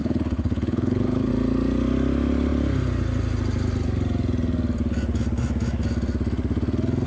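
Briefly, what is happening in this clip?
Yamaha sport quad engines (Warrior 350 and Banshee 350) idling steadily at a stop.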